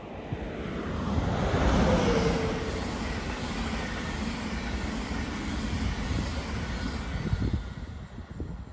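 Railjet passenger train running through at speed behind its electric locomotive: a rush that swells as it nears, with a short whine dropping in pitch as the locomotive passes about one and a half seconds in, then the steady rumble of the coaches going by, fading near the end.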